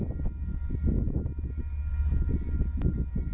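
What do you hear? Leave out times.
Union Pacific diesel locomotives heading a stack train give a steady low engine rumble as they approach from a distance, under irregular wind buffeting on the microphone.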